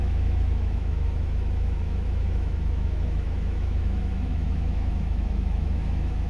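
1991 Mercedes-Benz W124's engine idling steadily at about 1000 rpm shortly after a cold start, heard from inside the cabin. A single light click near the end.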